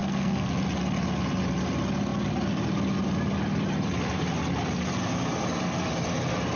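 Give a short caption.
Supercharged LQ4 V8 of a giant mud-bogging Jeep running.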